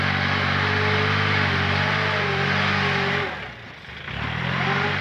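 Kubota tractor's diesel engine running under load as its front blade pushes soil, a steady drone. The sound drops away for about a second a little past halfway and comes back.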